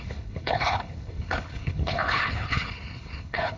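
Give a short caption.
A metal fork stirring egg and chopped meat in a metal frying pan, scraping and clinking against the pan several times at irregular moments.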